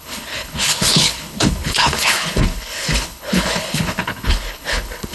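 Irregular knocks, clicks and rustles of a phone being handled while its holder walks, with a sharp knock about half a second in.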